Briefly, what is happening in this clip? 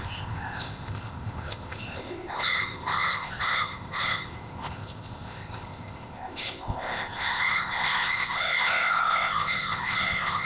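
Animal calls.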